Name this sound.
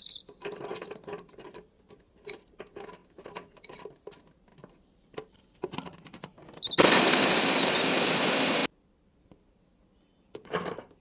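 food chopper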